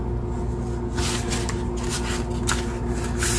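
A paper greeting card slid out of its paper envelope and handled, giving a few light rustles and scrapes of paper, strongest near the end, over a faint steady hum.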